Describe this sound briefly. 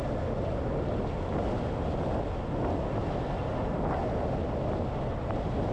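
Wind buffeting a car's hood-mounted GoPro microphone while driving, mixed with road and tyre noise: a steady low rumble.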